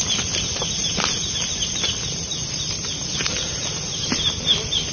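Rural field ambience: a steady high insect buzz under a quick, regular run of short falling chirps, a few each second. A sharp snap comes about a second in and a fainter one about three seconds in.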